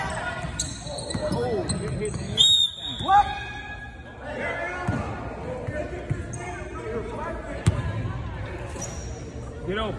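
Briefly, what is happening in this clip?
Basketball game sounds in a gymnasium: a ball bouncing on the hardwood court amid indistinct shouting voices, echoing in the large hall.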